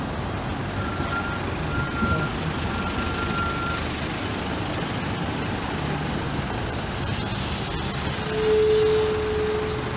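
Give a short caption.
City buses running past at close range.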